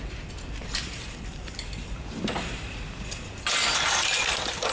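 Low background hum, then about three and a half seconds in a sudden loud metallic rattling and jangling starts and keeps going.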